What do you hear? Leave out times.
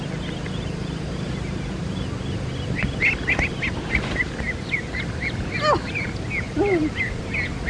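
Domestic ducks calling in a quick run of short, repeated calls.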